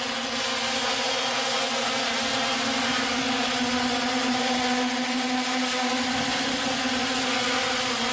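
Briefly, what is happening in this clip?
Eight electric motors and propellers of a heavy-lift octocopter running at high power under a 15 kg load, a loud steady buzzing whine.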